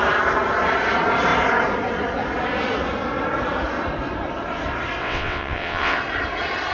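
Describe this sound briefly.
Kingtech K210 microturbine of a Skymaster MiG-29 RC jet in flight: steady jet whoosh and whine that rises and falls as the model passes.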